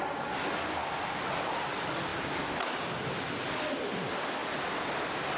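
Loud, steady rushing and splashing of churned-up pool water around a swimmer in a life jacket, as in a sea survival drill with artificially rough water.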